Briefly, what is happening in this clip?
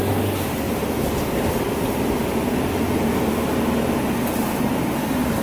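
Car engine and tyre noise heard from inside the cabin while driving: a steady low hum with no sudden events.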